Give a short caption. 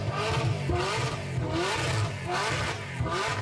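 Supercharged Holden Commodore burnout car doing a burnout, its rear tyres spinning in smoke.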